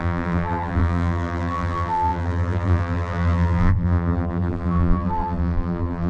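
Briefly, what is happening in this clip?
Road traffic heard while cycling along a city street: a steady rumble and hiss.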